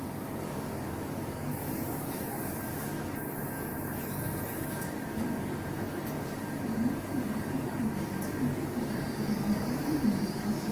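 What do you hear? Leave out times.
Cincinnati Milacron 1000 CNC machining center running its axis referencing (homing) routine: a steady machine hum.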